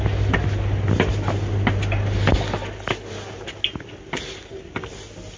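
Footsteps climbing stone steps and crossing stone paving: a string of soft, irregular taps. A low steady hum runs under the first half and stops with one sharp knock about two seconds in.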